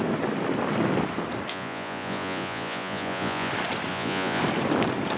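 Small sea waves washing against the edge of a rocky shore shelf, a steady wash of surf with some wind on the microphone and scattered faint clicks.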